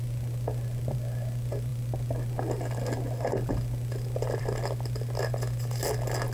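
Trading cards being handled and gathered, with soft rustling, a sharp knock about halfway through as the card stack meets the playmat, and a crisp crinkle near the end. All of it over a steady low hum.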